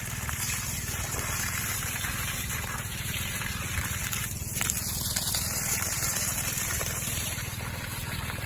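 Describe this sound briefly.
Water from a garden hose gushing and splashing onto wet soil around the base of young grapevines.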